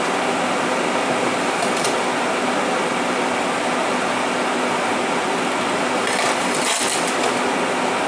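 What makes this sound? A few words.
sugar pouring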